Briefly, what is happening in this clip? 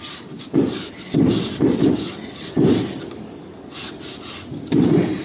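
A cleaver chopping down onto a wooden chopping board in irregular heavy strokes, about nine in all, some coming in quick pairs.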